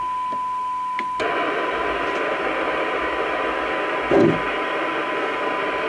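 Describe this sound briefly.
A CB receiver's loudspeaker gives out hiss with a steady 1 kHz test tone in it: the radio is picking up a weak tone-modulated test signal near its sensitivity limit during receive alignment.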